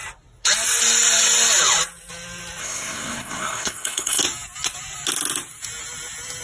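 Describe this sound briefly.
Electric motors of a Huina radio-controlled excavator whirring in short separate bursts as it slews and works its boom.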